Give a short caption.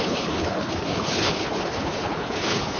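Plastic bags crinkling and rustling in short bursts as litter is handled and stuffed into them, over a steady rushing background.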